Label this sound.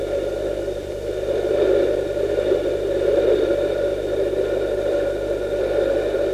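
drone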